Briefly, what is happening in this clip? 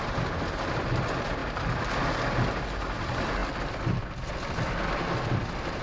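Heavy thunderstorm rain: a steady hiss of the downpour with many irregular thuds of large drops striking.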